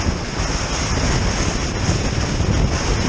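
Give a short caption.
Steady wind noise buffeting the microphone of a GoPro Hero Session stuck to the outside of a car travelling at speed, mixed with the car's road rush.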